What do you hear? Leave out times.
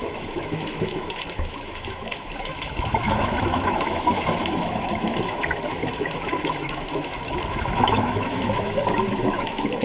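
Scuba divers' exhaled air bubbles from their regulators, heard underwater: a muffled, continuous bubbling and gurgling that swells in surges with each exhalation.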